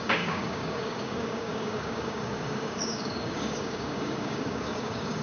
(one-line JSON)
{"title": "Gut Adolfshof, Hämelerwald - Bienen auf der Streuobstwiese", "date": "2022-04-17 15:41:00", "description": "Viele Bäume der Streuobstwiese stehen in Blüte und empfangen Bienen in Scharen.\nSony-D100, UsiPro in den Ästen", "latitude": "52.33", "longitude": "10.12", "altitude": "75", "timezone": "Europe/Berlin"}